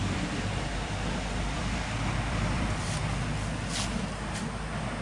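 Handheld fuse-lit smoke grenade firework burning with a steady rushing hiss over a low rumble. A few short high-pitched ticks come about three to four and a half seconds in.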